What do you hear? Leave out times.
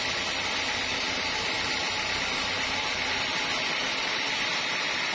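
Sawmill band saw running steadily, its blade cutting lengthwise through a teak log.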